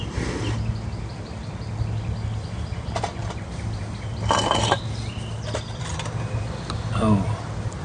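A few light clinks and handling sounds from a steel canteen cup and its lid, the loudest a short clatter about four and a half seconds in, over a steady low hum.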